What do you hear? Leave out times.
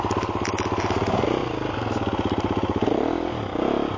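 Dirt bike engines running: a steady idle close by, while a KTM 250 EXC-F four-stroke revs up and down hard as it climbs a dirt slope, with sharp clicks and clatter of stones and dirt.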